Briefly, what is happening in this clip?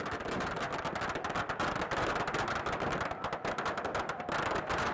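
Firecrackers packed into a burning Ravana effigy going off.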